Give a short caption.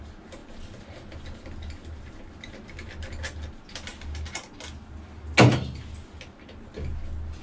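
Socket wrench on the flywheel bolts of a Kubota V2003 marine diesel: irregular small metal clicks and clinks of the tool and socket.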